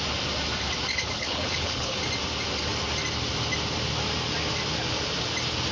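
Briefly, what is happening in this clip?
MSRTC bus engine running steadily under way, heard from inside the driver's cabin, with a low hum, road noise and cabin rattle blended into one continuous din.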